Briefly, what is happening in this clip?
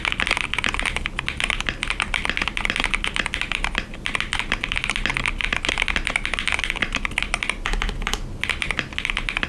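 Continuous fast typing on an Akko ACR Pro 75 mechanical keyboard with lubed Tescee Ice Candy linear switches, a polycarbonate plate, tempest tape and clear ASA keycaps.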